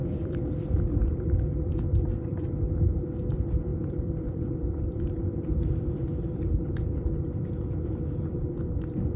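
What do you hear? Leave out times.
A cat eating wet food from a ceramic bowl: a steady run of small, irregular wet chewing and lapping clicks.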